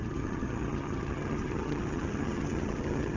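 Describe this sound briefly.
Street ambience.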